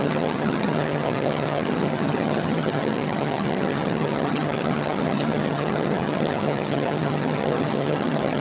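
Steady rushing of a river flowing over rocks, with one faint click about halfway through.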